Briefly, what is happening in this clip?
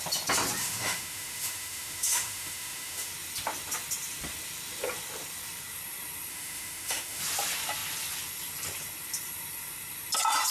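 Metal pots, a pan and cooking utensils clanking and knocking in scattered bursts as a pan of parboiled beef tendon is handled.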